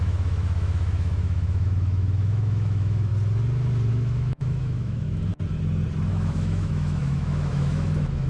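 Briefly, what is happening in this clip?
Side-by-side UTV engine running under load on the trail.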